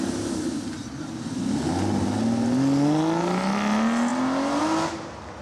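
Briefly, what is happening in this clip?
High-performance supercar engines, a succession of cars including a Ford GT, an Aston Martin Vantage and a Ferrari Enzo, revving and accelerating hard with the engine pitch climbing and falling through the gears.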